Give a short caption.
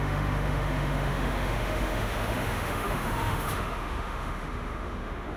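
Heavy refrigerated lorry driving slowly past close by.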